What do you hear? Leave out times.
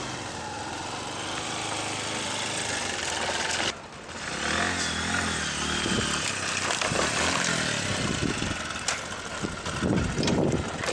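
Small motorcycle engine starting and running as the bike rides off. The sound drops and rises abruptly a few times.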